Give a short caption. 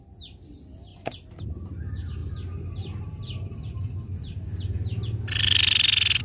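Crescent-chested babbler (tepus pipi-perak) calling.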